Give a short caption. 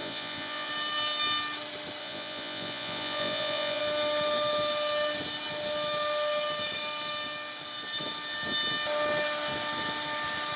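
CNC router spindle with its bit carving a relief pattern into a solid wood panel. It makes a steady high whine over the hiss of the cutter chewing the wood, and its overtones swell and fade as the bit moves through the cut.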